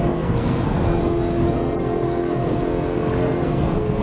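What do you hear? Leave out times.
Chevrolet C5 Corvette Z06's 5.7-litre LS6 V8 heard from inside the cabin under racing load.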